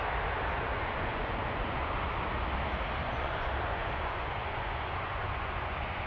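Airbus A380's four jet engines running at low thrust as the airliner rolls slowly along the runway: a steady jet roar that eases slightly.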